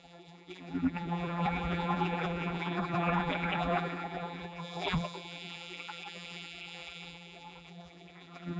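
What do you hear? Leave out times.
Scuba diver breathing through a regulator underwater.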